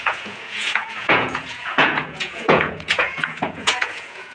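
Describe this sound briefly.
Footsteps going down concrete stairs, heard as a string of irregular thuds and knocks with cloth rustling.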